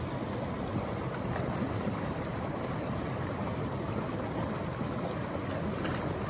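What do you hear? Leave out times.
Shallow mountain stream running over rocks close by: a steady rush of water with a few faint ticks.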